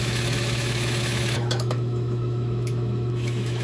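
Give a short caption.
Consew industrial sewing machine, its motor humming steadily while it runs two stretches of stitching as a fast needle rattle.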